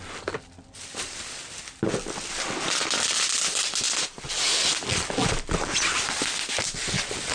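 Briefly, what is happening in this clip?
Bubble wrap crinkling and rustling as it is handled around a cardboard box, with a few sharp clicks and snaps.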